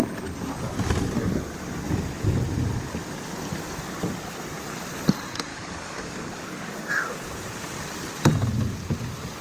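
Handling noise from gear on a plastic sit-on-top kayak: fabric of a dry bag rubbing close to the microphone and low rumbling, with a few sharp knocks of hard things against the hull, the loudest near the start and near the end.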